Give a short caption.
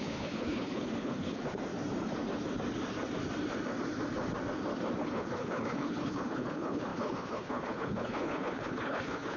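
Steam-hauled passenger train running, heard from an open carriage window: a steady rumble and clatter of the coaches' wheels on the track, with the exhaust of the three locomotives heading the train mixed in.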